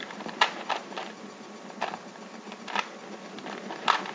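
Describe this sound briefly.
Plastic 3x3 Rubik's cube being turned quickly by hand: irregular clicks and clacks as its layers snap round.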